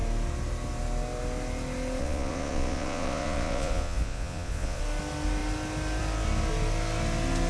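Air-cooled flat-six engine of a 1968 Porsche 911 race car, heard from inside the cabin, accelerating hard with its pitch climbing steadily and a brief dip about four seconds in.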